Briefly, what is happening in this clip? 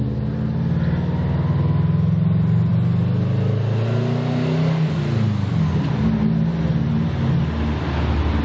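Subaru Impreza's flat-four engine and exhaust rumbling as the car drives by, pitch rising and falling as it revs and eases off.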